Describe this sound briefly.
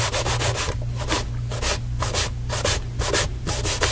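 A dark cloth rubbing back and forth over a brown leather tassel loafer in steady buffing strokes, broken by several brief pauses.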